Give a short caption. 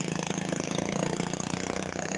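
Motorcycle engine running and pulling away under load with a coffee pulping machine mounted on it.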